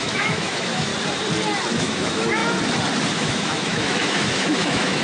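Indistinct voices talking over a steady wash of sea water.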